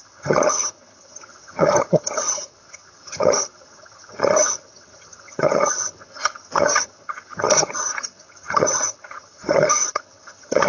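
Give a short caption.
Scuba diver's regulator breathing underwater, played back fast-forwarded.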